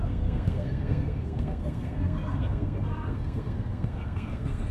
Clement Clarke Moore Park, Elmhurst, Queens, NY, USA - Clement Clarke Moore Park
Overcast day at the park. A good amount of physical and social activity by park goers. I was recording at a central bench at 120 degree angle pointing toward the basketball courts. The bench mid way through gets hit with volley ball and thus the low bass hit. Using a zoom H4n.
13 July 2013